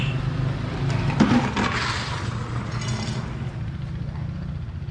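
A motorbike engine running with a low hum that fades away about four and a half seconds in. A few light clinks and clatters come around one and a half seconds in.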